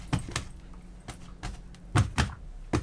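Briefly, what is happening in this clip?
Hands patting and shaping bread dough on a kitchen worktop: irregular soft slaps and knocks.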